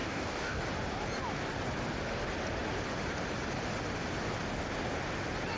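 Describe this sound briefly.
Steady, even wash of sea surf on a beach, with a few faint short calls or chirps above it.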